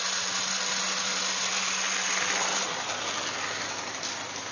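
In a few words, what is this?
toy crane motor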